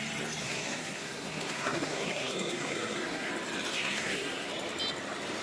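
A column of Simson 50 cc two-stroke mopeds and Schwalbe scooters riding past at low speed, many small single-cylinder engines buzzing together in a steady mix, with individual bikes passing close now and then.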